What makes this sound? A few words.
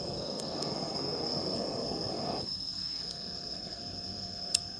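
insects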